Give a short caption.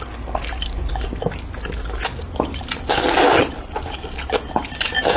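Close-miked eating.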